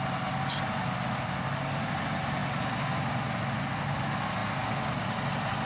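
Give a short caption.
Diesel engine of a John Deere 8R-series tractor running steadily under load while pulling a multi-furrow reversible plough through the soil.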